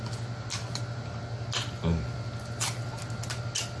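A person chewing chicken wings close to the microphone: scattered sharp wet mouth clicks and lip smacks, the loudest a little before two seconds in, followed by a brief low thump. A steady low hum runs underneath.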